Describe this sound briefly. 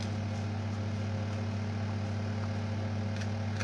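Kitchen knife chopping fresh parsley on a plastic cutting board.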